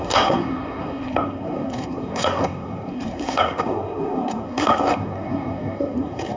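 Kitchen knife slicing a red onion held in the hand: five sharp cuts about a second apart, with lighter ticks between them.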